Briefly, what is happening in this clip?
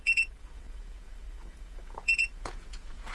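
Haloview BT7 monitor's tire-pressure alarm.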